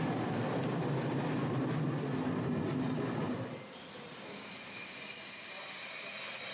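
Passenger coaches rolling past close by with a heavy rumble of wheels on rail. About three and a half seconds in this gives way to a double-deck passenger train moving through the station, its wheels giving a thin, steady high-pitched squeal over a quieter rolling sound.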